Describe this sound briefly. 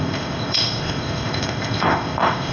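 Metal spoon clinking and scraping against a metal mesh strainer and a stone molcajete while crushed mint is strained.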